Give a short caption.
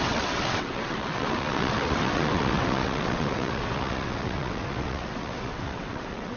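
Sea surf washing against a rocky shore, with wind on the microphone.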